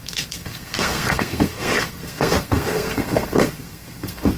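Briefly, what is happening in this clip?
A paintbrush and a plastic paint palette being handled: scattered light clicks and taps with a few brief scrubbing sounds as the brush works in the paint.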